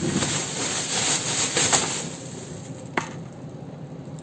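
Thin clear plastic bag rustling and crinkling as it is opened out by hand, louder over the first two seconds, then quieter, with a single sharp click about three seconds in.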